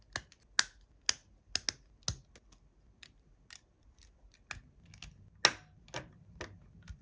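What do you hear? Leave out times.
Toy packaging being handled and opened.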